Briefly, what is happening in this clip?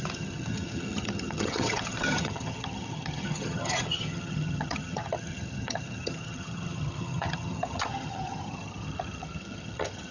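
A distant emergency siren wailing.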